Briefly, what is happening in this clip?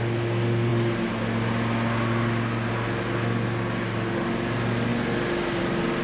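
Bobcat stand-on commercial mower's engine running steadily while mowing, a continuous even engine hum.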